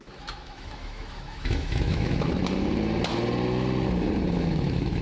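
A Lamborghini Murciélago V12 cranks on the starter, catches about one and a half seconds in, revs up and then drops back. The fault on cylinder 2's fuel injector circuit is still there.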